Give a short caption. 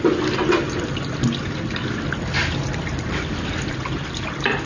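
Tap water running and splashing into a stainless steel sink while a raw eel is rinsed and rubbed by hand, with a few knocks against the sink.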